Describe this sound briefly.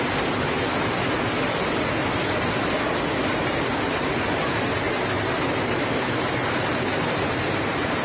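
Floodwater rushing through a street: a steady, even noise of fast-moving water.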